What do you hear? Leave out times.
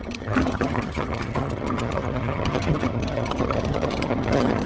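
Mountain bike ridden over a rough dirt trail: tyres crunching on gravel and stones, the bike rattling and knocking over bumps, with a steady hum underneath.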